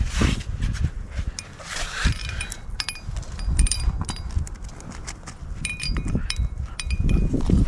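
Metal climbing gear, carabiners and protection on a rack, clinking and jingling in a run of sharp ringing clicks through the middle, over rustling and a low rumble of handling noise.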